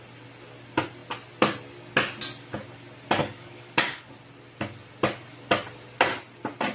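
Meat cleaver chopping crab on a plastic cutting board: a run of about fifteen sharp chops, some close together, starting about half a second in.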